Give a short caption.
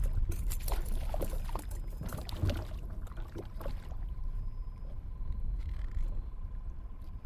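Water slapping and splashing against a kayak hull over a steady low wind rumble on the microphone.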